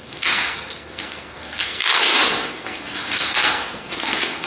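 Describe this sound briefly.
Clear plastic crinkling and rustling as gloved hands handle it. It comes in a series of bursts.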